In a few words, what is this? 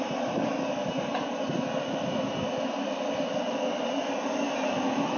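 drone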